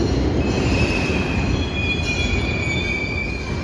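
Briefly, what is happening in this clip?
81-717/714 'Nomernoy' metro train rolling to a stop along the platform: a steady low rumble.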